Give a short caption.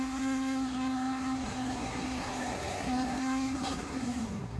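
1976 Ford F-250 pulling truck's engine held at high revs under full load through a sled pull, loud and steady.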